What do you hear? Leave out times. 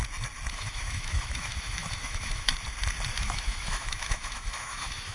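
A running pug's footfalls and body jolts picked up by a camera strapped to its back: a fast, uneven thudding, with wind on the microphone and a steady hiss of surf behind.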